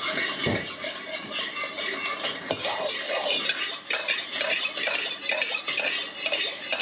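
Metal spatula scraping and clinking in a steel wok as hot vegetable oil is swirled around on high heat, over a steady hiss that starts abruptly and runs on throughout.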